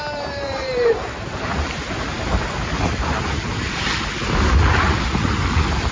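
Wind buffeting the microphone over water rushing along the hull of a sailboat under way, getting louder about halfway through.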